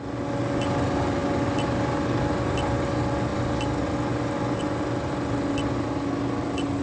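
Film projector running with a steady mechanical whir and hum, fading in at the start, with a short high blip once a second, seven in all, marking the film-leader countdown.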